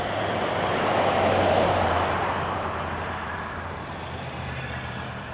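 A car passing close by on a street: its road noise swells to a peak about two seconds in, then fades away, over a steady low rumble.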